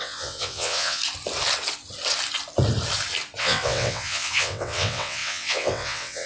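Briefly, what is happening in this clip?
Gloved hands kneading oily bulgur çiğ köfte mixture in a stainless steel tray: a string of irregular, short wet sounds as hot oil is worked into the köfte by hand.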